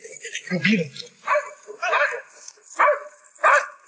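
Military working dog barking in a steady run of short barks, about one every second, on the scent of a survivor.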